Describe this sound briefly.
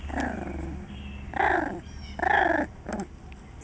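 A dog giving a short series of pitched, whining yelps.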